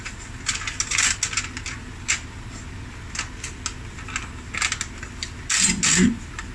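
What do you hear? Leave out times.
Scattered faint clicks and taps from hands working at a table: fingers on plates, dusting cornstarch and folding wonton wrappers.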